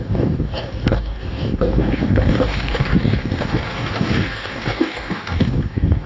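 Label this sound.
fish splashing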